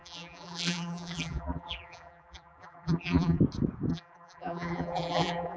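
Wooden stake being pushed down through a straw bale: dry straw crackling and rustling in many short bursts.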